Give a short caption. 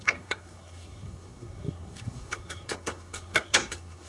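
Scattered sharp metal clicks and clinks from a GM 10-bolt rear differential as the carrier, its retaining pin and spider gears are worked by hand. The pin is being wiggled into place while the spider gears shift.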